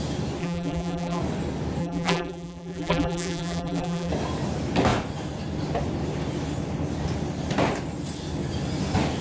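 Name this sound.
baggage conveyor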